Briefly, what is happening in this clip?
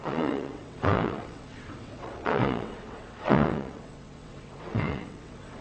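A karateka's gi snapping and bare feet striking a wooden floor as kata techniques are executed.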